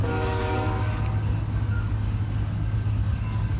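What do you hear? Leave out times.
Diesel locomotive air horn on a Union Pacific GE Evolution-series locomotive, a chord sounding the long-long-short-long grade-crossing signal.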